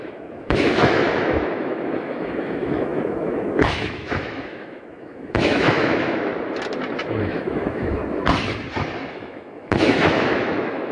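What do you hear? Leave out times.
A 30 mm brocade roman candle firing shot after shot.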